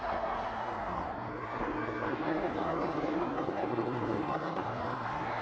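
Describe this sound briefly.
Steady road traffic noise of lorries and cars driving past: continuous tyre noise with the low hum of heavy diesel trucks.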